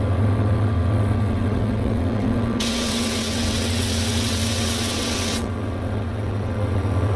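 York screw chiller running with a steady low hum. About two and a half seconds in, a loud hiss starts abruptly, holds for nearly three seconds and cuts off suddenly.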